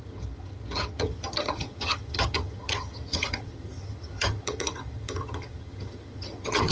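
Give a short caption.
Light plastic clicks and knocks from a Sony TC-FX211 cassette deck's cassette compartment door being fitted and pressed into place.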